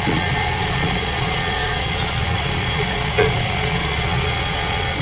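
Electric stand mixer running steadily, its beater turning flour, salt and yeast liquid into bread dough, with one brief knock about three and a half seconds in.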